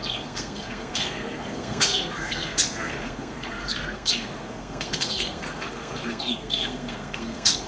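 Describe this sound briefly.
Budgerigar chirping in short, scattered high calls, a few of them sharper and louder, amid the splashing of its bath in a shallow metal dish of water.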